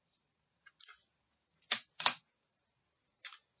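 Plastic CD jewel case clicking and tapping as it is handled and put down: four short, sharp clicks spread across a few seconds, the third the loudest.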